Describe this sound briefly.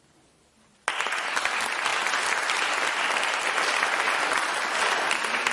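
Audience applauding after a brief hush.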